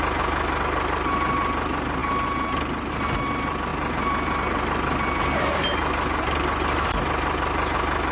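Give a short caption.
Tractor engine sound running steadily for a toy tractor.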